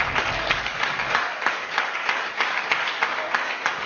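Congregation applauding: many people clapping.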